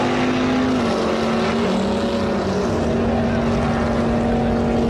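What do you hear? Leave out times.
Two drag-racing cars, a Willys coupe and a 1956 Pontiac, launching off the line and running down the strip at full throttle.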